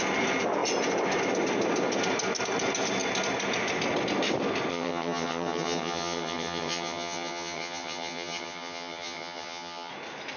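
Freight train's trailing pair of six-axle diesel locomotives passing close by and pulling away, wheels clicking rapidly over the rail joints. The sound fades steadily as they recede.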